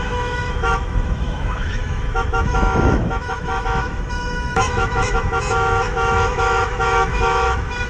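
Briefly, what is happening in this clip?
Many car horns from a car convoy honking on and off in protest, several pitches overlapping, over steady engine and road noise.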